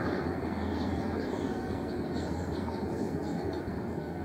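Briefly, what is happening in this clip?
A train's rumble fading steadily as it moves away along the line.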